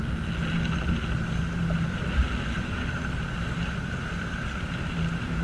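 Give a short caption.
Sailboat under sail in a fresh breeze: wind buffeting the camera microphone over the rush of water along the hull. A few short knocks come through it.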